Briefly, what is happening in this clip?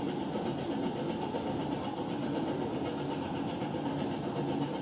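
Steady steam-locomotive running sound, hiss and rail clatter, accompanying the SNCF 232 U 1 Hudson locomotive as its driving wheels and rods turn on rollers in its museum display; the sound is a played-back soundtrack, not live steam.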